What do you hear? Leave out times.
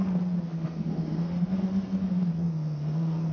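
Classic Formula Ford's 1600 cc Ford Kent four-cylinder engine at racing speed, heard from the cockpit: a loud, steady note that climbs slowly and drops sharply in pitch at each upshift, several times.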